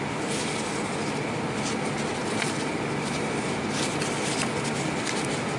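Paper being handled: a few soft ticks and rustles of a sheet of lined paper over a steady background hiss.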